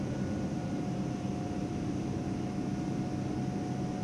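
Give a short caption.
Steady jet airliner cabin noise during the climb after take-off: engine hum with several constant tones over the rush of air, as heard inside the cabin.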